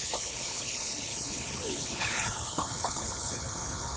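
Steady hiss of compressed air being let out of a Handy Industries BOB 1500 air lift to lower it, with a few light clicks.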